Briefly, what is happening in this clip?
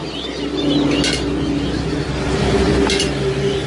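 A metal spoon clinking against a steel tin and containers as jhal muri ingredients are scooped.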